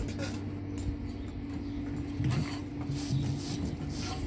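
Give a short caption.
Irregular clicks and knocks of objects being handled.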